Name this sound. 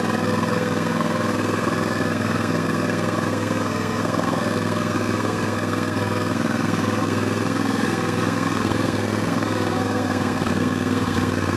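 lawnmower engine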